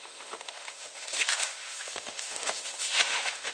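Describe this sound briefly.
Slush and broken ice being scooped and scraped in a hole in lake ice, with boots crunching in the snow.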